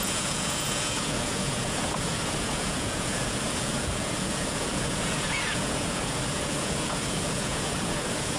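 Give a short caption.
Steady hiss of a furniture factory floor.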